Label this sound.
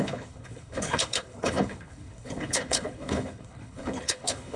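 ratchet wrench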